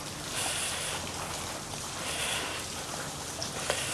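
Steady wash of running water with wind noise on the microphone, and a single light knock near the end.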